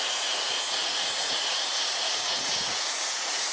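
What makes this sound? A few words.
blowtorch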